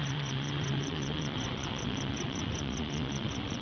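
Crickets chirping at night in an even rhythm, about three to four chirps a second, over a low steady background hum.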